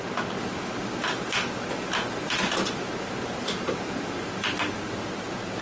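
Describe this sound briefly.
Azio MGK L80 mechanical keyboard with tactile, non-clicky brown switches.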